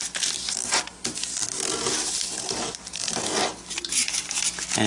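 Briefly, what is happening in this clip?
Sheet of origami paper being folded and creased by hand: crinkling and crackling paper.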